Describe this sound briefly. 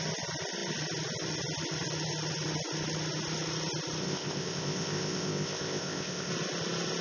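Motorcycle engine running at a steady road speed, heard as a low, even drone whose pitch creeps slowly upward as the bike gathers speed.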